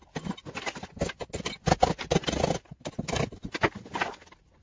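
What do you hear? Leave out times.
Power drill boring into a concrete-block wall with a steady whine.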